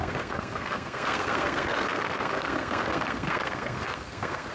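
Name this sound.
wind noise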